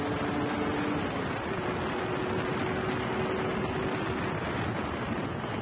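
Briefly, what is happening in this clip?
Yamaha RX-King two-stroke single-cylinder motorcycle engine running under way through its catalytic-converter muffler. Its note climbs slowly and drops back several times. Heavy wind buffets the microphone.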